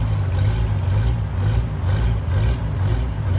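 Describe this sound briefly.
Warner Swasey 45-ton truck crane's engine running.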